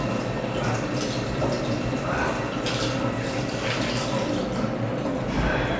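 Water running from a tap into a washbasin, with a few louder splashes as hands wash in it.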